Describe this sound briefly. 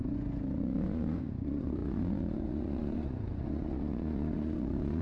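2021 Yamaha Raptor 700R SE's single-cylinder four-stroke engine, fitted with a Hot Cam Stage 3 camshaft and a Yoshimura RS-4 exhaust, running loud and revving. Its pitch climbs and drops back several times.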